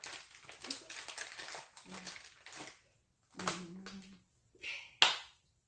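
Hands patting and tapping on skin and sheet face masks in quick, irregular taps. A short voice sound comes about four seconds in, then one sharp smack of the hands near the end, the loudest sound.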